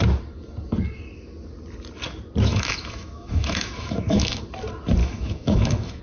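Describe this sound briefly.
Clear slime being pressed and slapped against a tabletop by hand, giving about seven sharp, irregular slaps and knocks.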